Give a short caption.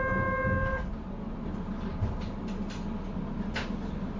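Keihan 800 series commuter train heard from the driver's cab.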